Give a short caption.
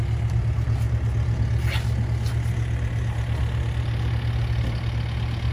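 Cat 308 mini excavator's diesel engine running steadily with a low, even drone.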